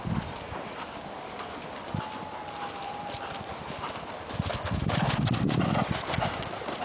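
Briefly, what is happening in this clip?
Hoofbeats of a grey Irish Sport Horse gelding being ridden around an arena, soft thuds on the loose surface.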